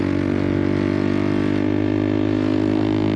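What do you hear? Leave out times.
Quad bike (ATV) engine driven hard at speed. The engine note climbs in pitch and drops back sharply several times as the rider accelerates and shifts.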